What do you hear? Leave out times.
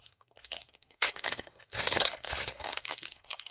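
Plastic bag crinkling and rustling in irregular bursts as a doll is unwrapped from it.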